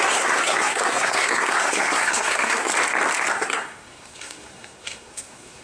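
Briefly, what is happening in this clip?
Audience applauding.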